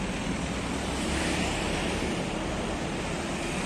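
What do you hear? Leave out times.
Street traffic passing close by: cars, minivans and motorcycles going past with a steady rush of engine and tyre noise.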